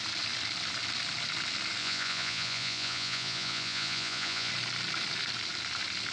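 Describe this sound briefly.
Chicken wings frying in hot oil in a lidded pan, a steady sizzle.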